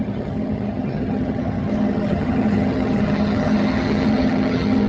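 WAG-9 electric locomotive passing at the head of a freight train: a steady hum with a low rumble of wheels on rails, strongest midway.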